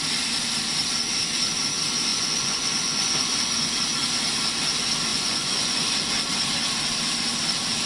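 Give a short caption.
Mini sawmill's blade running and ripping lengthwise through a wooden plank, a continuous machine noise with a steady high whine over it.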